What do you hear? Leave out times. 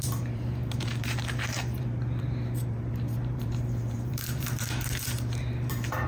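Foil Pokémon TCG booster pack being torn open and crinkled, in short scattered rips and rustles, as the cards are pulled out.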